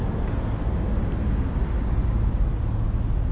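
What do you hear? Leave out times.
Outdoor city ambience of a steady low engine hum under even road-traffic noise.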